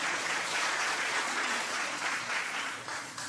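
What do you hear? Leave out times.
Audience applauding, many hands clapping.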